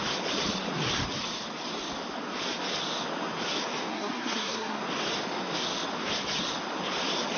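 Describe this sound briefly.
Wind and small waves lapping at a stony lake shore, a steady rushing noise.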